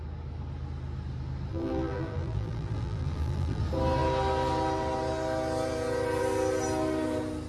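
Canadian Pacific diesel locomotive's air horn sounding a chord of several notes: a short blast about one and a half seconds in, then a long blast from about three and a half seconds in until near the end, the closing short-long part of the grade-crossing horn signal. Underneath, the low steady rumble of the approaching locomotives' diesel engines.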